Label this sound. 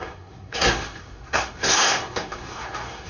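digging tool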